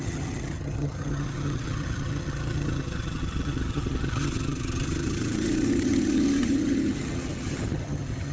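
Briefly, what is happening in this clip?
KTM 350 SX-F's single-cylinder four-stroke engine being ridden hard, revving up and down with the throttle.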